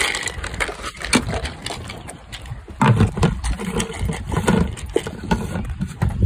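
Dry dog kibble rattling, then the plastic screw-on lid of a food bucket knocked into place about two and a half seconds in and twisted shut with scraping and clicking.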